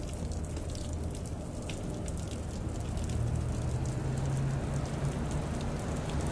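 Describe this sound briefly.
Meltwater from melting snow and ice streaming off a building's roof edge and splashing onto a wet sidewalk.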